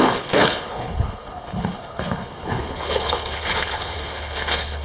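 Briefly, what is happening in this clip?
Objects being handled and set down on a tabletop.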